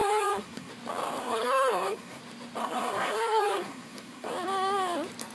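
Newborn Papillon puppies squealing while nursing: four short, high cries that rise and fall in pitch, about one and a half seconds apart.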